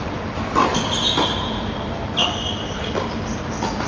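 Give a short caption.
Tennis ball struck by rackets in a quick doubles rally: a serve.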